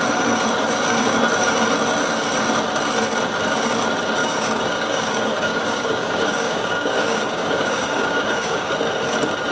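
Wug2 coffee grinder with conical burrs grinding a 17.5 g espresso dose of coffee beans at a slow 80 rpm: a steady, even grinding rasp.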